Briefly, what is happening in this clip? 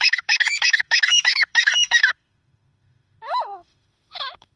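Grey francolin calling.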